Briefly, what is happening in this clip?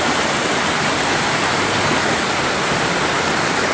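Mountain stream rushing and splashing over rocks in a small, shallow cascade.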